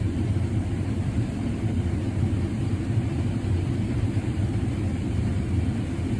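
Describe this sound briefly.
John Deere combine running steadily while harvesting corn, heard from inside the cab as an even, low drone of engine and threshing machinery.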